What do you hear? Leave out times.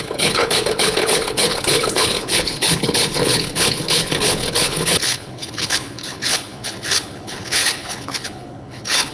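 Carrots being grated on a stainless steel box grater.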